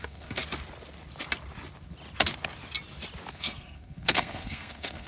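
A steel shovel blade striking and scraping into dry, stony soil in a series of short, irregular strokes, about one a second, as furrows are re-marked by hand for sowing.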